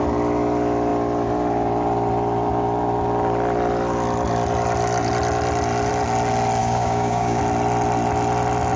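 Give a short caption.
A 1981 Honda CBX1000's inline-six, breathing through Keihin FCR carburettors and a full titanium AJKO exhaust, running just after a cold start.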